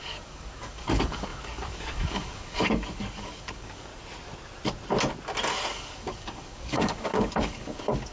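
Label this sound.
plywood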